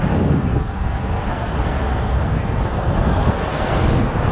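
City road traffic passing: a steady rush of engines and tyres, with a car going by close about three and a half seconds in.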